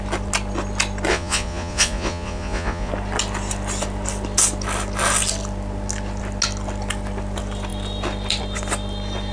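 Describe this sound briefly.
Close-miked chewing and biting of cooked pork.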